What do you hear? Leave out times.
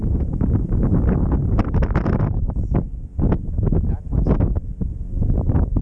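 Strong wind buffeting the camera microphone: a loud, gusty rumble that rises and falls with each gust.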